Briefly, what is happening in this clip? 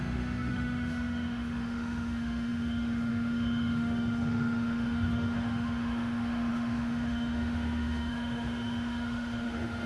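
A steady machine-like hum holding one low pitch, over a faint background of indistinct voices and general market noise.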